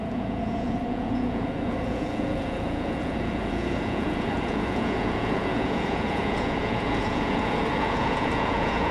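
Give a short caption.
JR West 207 series electric train accelerating away from a stop, heard from inside the front car. The traction motors give a whine of several tones that rises steadily in pitch, over wheel and running noise that grows louder as the train gathers speed.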